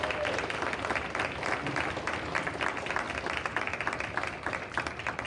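An audience applauding: many hands clapping in a steady, dense round of applause.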